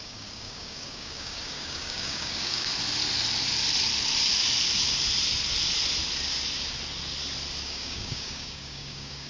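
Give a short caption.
Traffic hiss from car tyres on a wet road, with a low hum of passing traffic beneath.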